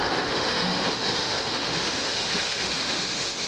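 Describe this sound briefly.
Soviet-made early-1960s Moskbel O-gauge toy train running on its track, its motor whirring and its wheels rattling steadily over the rails.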